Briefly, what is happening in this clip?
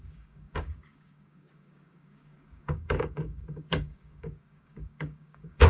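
Riflescope in Leupold quick-release rings being handled on the QR base of a Tikka T3x: a series of sharp metal clicks and knocks.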